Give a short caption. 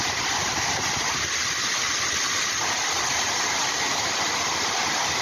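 Steady rushing of a glacial meltwater waterfall cascading down rock ledges.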